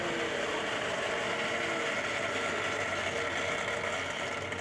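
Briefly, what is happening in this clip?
Wilton 2035 variable-speed geared-head floor drill press running under power with a steady mechanical whine.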